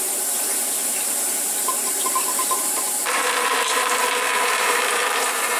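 Machining coolant pouring and splashing from the unscrewed filter housing into a bucket, getting louder about halfway in, over a steady background hum.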